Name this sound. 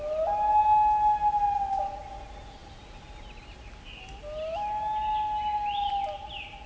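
animal howl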